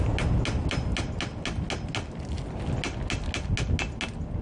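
Rapid, even tapping of a hatchet's back used as a hammer to drive nails, about six light blows a second, with a short pause a little after two seconds in before the tapping resumes.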